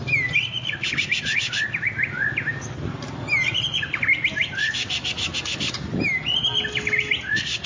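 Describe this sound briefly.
White-rumped shama (murai batu) singing.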